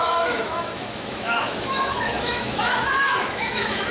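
Spectators shouting and calling out at a wrestling match, several voices overlapping, some of them high-pitched.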